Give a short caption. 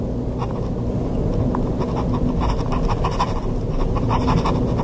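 Steady low rumble of a car in motion, heard from inside the cabin: tyre and engine noise on the highway.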